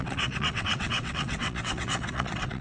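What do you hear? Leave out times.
Scratch-off lottery ticket being scratched with a bottle-opener-shaped scratcher tool.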